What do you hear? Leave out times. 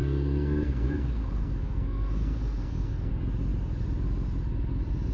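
Honda motorcycle engine accelerating.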